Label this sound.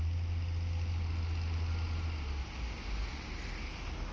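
vehicle engine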